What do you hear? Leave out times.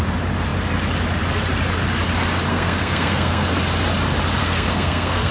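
Steady low drone of the tall ship Dar Młodzieży's engines as she motors out under bare masts, with an even wash of wind and water noise.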